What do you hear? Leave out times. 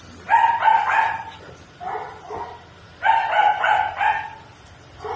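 A small dog barking in quick, high-pitched runs of several barks, five bursts in all.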